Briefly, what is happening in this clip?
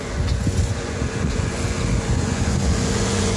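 Kintetsu 8400 series electric train approaching.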